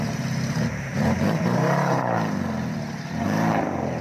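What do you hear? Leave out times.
Off-road 4x4's engine revving up and down in several swells as the vehicle wades through a muddy river.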